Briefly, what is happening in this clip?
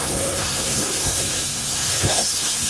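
Compressed-air paint spray gun hissing steadily as it sprays paint onto a car body panel, with a few faint knocks.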